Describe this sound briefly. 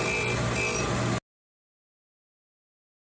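Surface grinder and its rotary phase converter running with a steady hum.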